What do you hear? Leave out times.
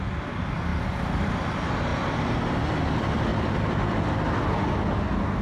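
Steady city road traffic: cars and motorcycles passing close by, their engine and tyre noise swelling as each goes past.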